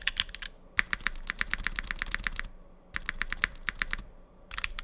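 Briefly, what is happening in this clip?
Typemaster 180 mechanical keyboard with a POM plate, lubed and filmed Alpaca V2 linear switches and Durock V2 stabilizers, being typed on in runs of rapid keystrokes.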